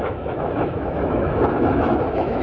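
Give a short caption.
Jet engine roar from a Blue Angels F/A-18 Super Hornet's twin turbofans as it flies past: a loud, ragged roar full of crackle that swells in the first moment and holds.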